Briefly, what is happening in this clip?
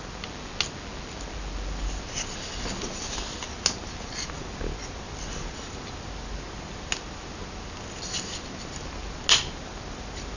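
Plastic clicks and light scrapes of a Transformers Megatron action figure being handled, its joints and parts moved and snapped into place. The clicks are scattered and irregular.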